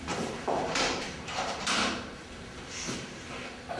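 A toilet cubicle door being opened: a series of handle, latch and door clicks and knocks over the first two seconds, the sharpest nearly two seconds in.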